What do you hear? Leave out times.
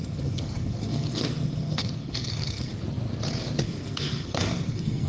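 Skateboards on concrete: sharp wooden clacks of decks being popped and landing, several scattered through.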